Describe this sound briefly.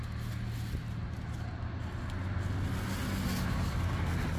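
A steady low mechanical hum, like a running motor, throughout.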